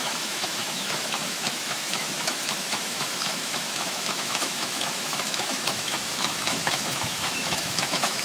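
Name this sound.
horse hooves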